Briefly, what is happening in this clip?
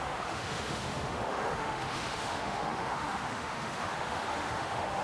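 Steady rushing noise of highway traffic going by, mixed with wind, swelling slightly a few times.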